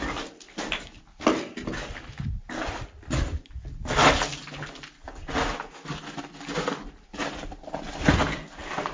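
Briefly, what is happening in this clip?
Irregular footsteps, scuffs and knocks on rubble in a narrow concrete tunnel, with short voiced sounds in between.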